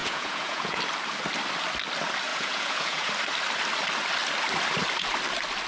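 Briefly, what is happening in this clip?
Small woodland creek running over rock ledges: a steady rush and trickle of water that grows slightly louder, with a few light clicks.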